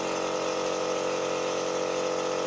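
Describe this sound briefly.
A little 2-horsepower direct-drive air compressor running loudly with a steady hum.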